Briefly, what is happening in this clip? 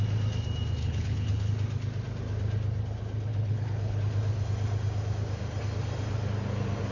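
Heavy double-stack freight train rolling around a tight curve.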